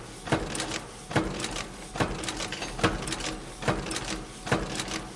monheim, frohnstr, kettenherstellung - monheim, frohnstr, kettenmaschine 3
werkhalle - kettenherstellung - maschine 03
aufnahme mit direktmikrophonie stereo
soundmap nrw - social ambiences - sound in public spaces - in & outdoor nearfield recordings